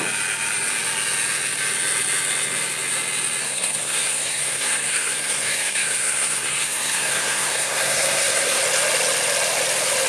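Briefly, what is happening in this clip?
Steady hiss of water spraying from the shower head of a portable gas water heater into a metal basin, over a constant low hum.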